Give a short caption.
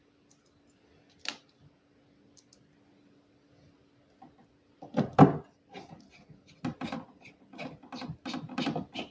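Small screws being driven with a precision screwdriver through a keyboard PCB into its mounting plate: quick runs of small clicks and ticks as the screws turn.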